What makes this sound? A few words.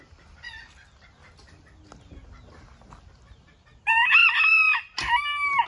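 rooster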